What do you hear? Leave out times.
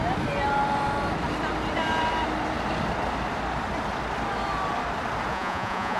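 Road traffic running steadily past on a busy street, with voices in the background.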